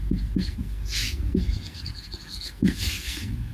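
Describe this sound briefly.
Marker pen writing on a whiteboard: faint, irregular taps of the tip and a few short scratchy strokes.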